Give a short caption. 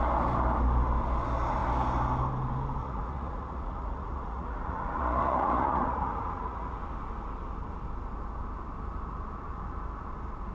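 Two vehicles passing on the road.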